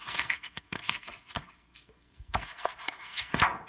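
Paper pages of a picture book being handled and turned: a series of short rustles, with the loudest page swish near the end.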